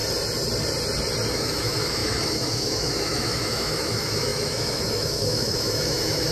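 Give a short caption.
Butane micro torch burning with a steady hiss, its flame played over a coil of 18-gauge copper wire to heat it for annealing.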